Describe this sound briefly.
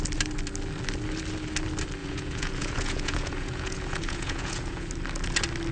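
Segway Ninebot Max G30D electric kick scooter rolling over a gravel path: a constant low rumble and many sharp clicks and crackles from the tyres on loose stones and the rattling frame, over a steady hum that shifts slightly in pitch a few times.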